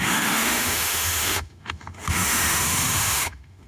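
Bosch cordless drill/driver with an 8 mm socket spinning out the blower motor's mounting screws in two runs of a little over a second each, with a short pause between. The motor's pitch rises as the first run starts.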